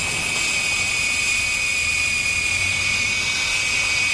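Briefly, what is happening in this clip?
Power drill with a countersink bit cutting into a bronze rudder fitting.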